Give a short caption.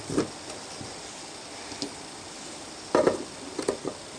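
Flathead screwdriver working the stock screws in a Saiga rifle's receiver: a few faint metallic clicks and scrapes as the blade seats in the screw slot and turns.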